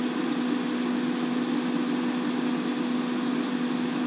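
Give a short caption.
Auto Meter SB-5DT battery load tester holding a 330-amp load on a 12-volt AGM battery: its cooling fan runs with a steady whir and a steady low hum.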